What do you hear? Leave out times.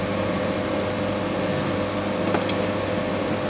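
Steady machinery hum aboard a tanker under way: a low drone with a steady higher tone over it, and a few faint clicks.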